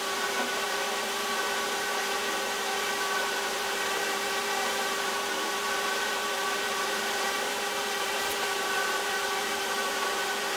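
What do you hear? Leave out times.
Steady mechanical hum, several fixed tones over an even hiss, unchanging throughout.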